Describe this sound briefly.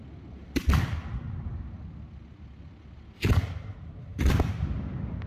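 Hand-fired 3- and 4-inch aerial firework shells launching and bursting.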